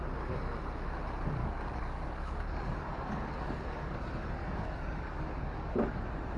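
Steady background noise of a busy fishing harbour's landing floor, a continuous low rumble and hiss, with one sharp knock about five and a half seconds in.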